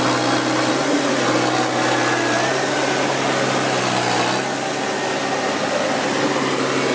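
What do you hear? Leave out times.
Engine of a Pulcinelli side-by-side harvester running steadily.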